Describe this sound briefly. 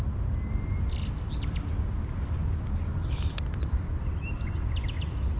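Small birds chirping in several short runs of quick high notes, over a steady low rumble.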